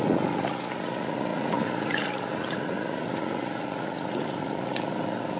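Steady hum of a running boat motor, with a few light water splashes as a released smallmouth bass slips back into the lake.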